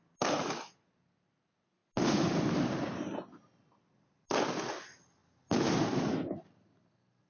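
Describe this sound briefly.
A fireworks cake (multi-shot box) on the ground firing shot after shot.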